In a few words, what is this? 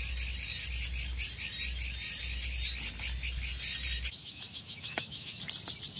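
insects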